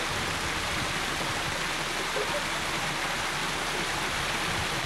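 Steady rush of stream water tumbling over a small cascade.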